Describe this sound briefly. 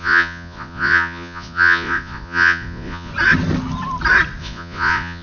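Guinea fowl calling.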